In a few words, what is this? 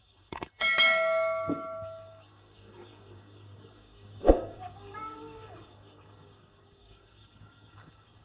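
dough slapping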